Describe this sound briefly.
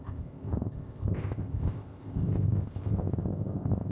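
A Hong Kong double-decker tram running along its rails, a loud low rumble heard from the upper deck, with wind on the microphone.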